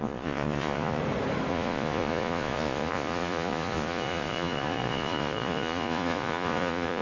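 Bangkok MRT subway train stopping at a station platform. Its doors slide open about half a second in, under the steady noise of the train, with a thin steady high tone lasting about two seconds midway.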